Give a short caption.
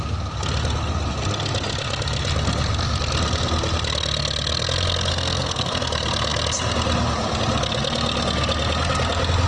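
Farm tractor's diesel engine running steadily at low revs.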